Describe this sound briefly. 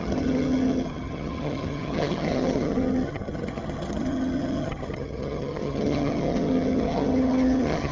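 KTM two-stroke dirt bike engine, ridden hard, its revs rising and falling again and again as the rider works the throttle and gears.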